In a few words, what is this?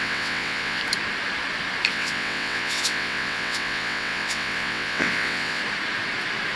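carabiners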